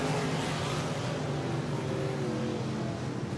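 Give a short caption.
A pack of dirt-track race cars running at racing speed on a clay oval, several engines sounding at once with their pitch wavering up and down as the cars go through the turns and past the fence.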